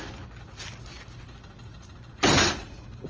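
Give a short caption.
A machete chopping a skinned wild pig carcass on a wooden chopping block.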